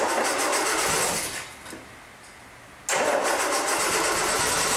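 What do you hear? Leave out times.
1961 Land Rover's freshly rebuilt four-cylinder petrol engine being cranked on the starter in three bursts.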